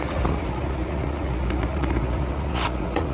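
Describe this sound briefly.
Outdoor background noise: a steady low hum of distant road traffic, with a few faint knocks.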